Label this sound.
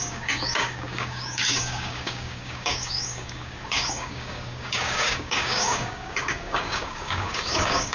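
bird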